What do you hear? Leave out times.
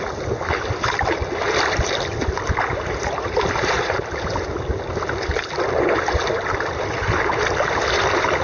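Sea water splashing and lapping against a sea kayak's hull close to the microphone as it is paddled through choppy water, with wind.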